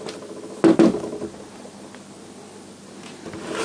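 Two quick sharp clicks about a second in, from hands handling the cordless drill and the wire at its chuck; the drill motor is not running.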